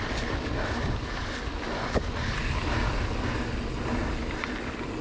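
Mountain bike rolling along a dirt singletrack: steady tyre noise and wind on the camera microphone, broken by a few sharp knocks and rattles from the bike over bumps, the strongest about two seconds in.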